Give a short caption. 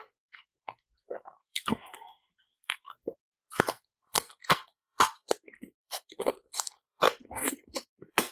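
Close-up eating sounds: wet chewing and crunching of spicy cabbage and green onion kimchi with black bean ramen noodles, a run of short sharp clicks.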